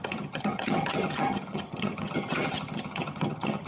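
A kitchen knife scraping Spätzle dough off the edge of a wet wooden Spätzle board in quick strokes, a rapid run of scraping clicks several times a second.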